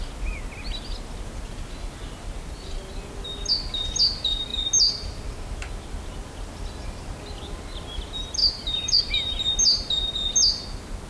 Sound effects > Animals
250427-16h04 Gergueil - Great Tit singing
Subject : A Bird Date YMD : 2025 04 27 16h04 Location : Gergueil France. Hardware : Zoom H5 stock XY capsule. Weather : Processing : Trimmed and Normalized in Audacity.
2025, msange, Outdoor, Spring, Zoom, April, Great, tit, Ambience, Village, bird, XY, Gergueil, Rural, H5